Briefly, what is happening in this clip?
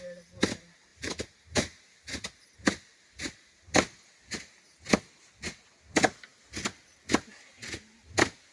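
Long wooden threshing sticks beating down on a layer of grain straw.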